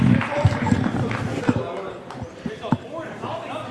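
A few dull thuds of footsteps on the wrestling ring's canvas, the loudest near the three-second mark, over indistinct talk in the room.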